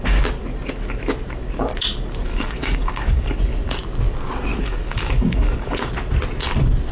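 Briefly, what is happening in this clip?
Close-miked chewing and biting of a soft-bun slider burger and french fries: irregular wet mouth clicks and chewing noises with no speech.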